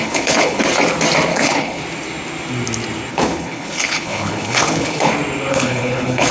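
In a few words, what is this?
spoon and pan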